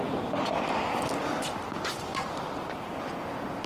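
Tennis balls being struck and bouncing on a hard court: a few separate sharp pops of ball on racket strings and on the court surface, the clearest a little past two seconds in.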